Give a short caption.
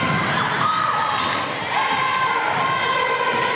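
Basketball dribbled on a hardwood gym floor, repeated thuds, over the noise of a crowd in a large hall with long held tones running through it.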